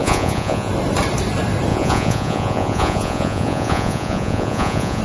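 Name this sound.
bag making machine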